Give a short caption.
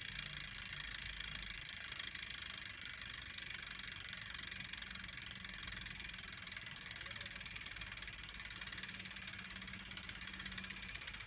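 Campagnolo Bora Ultra 50 freehub clicking as the rear wheel freewheels and coasts down on its CULT ceramic-bearing hub. It starts as a fast, continuous buzz of clicks that slowly spreads into separate clicks, further and further apart.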